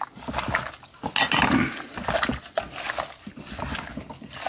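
Hand squishing and stirring pieces of fish, sliced onion and sauce in a metal pot, a wet squelching, with one sharp metallic clink of a metal spoon against the pot about one and a half seconds in.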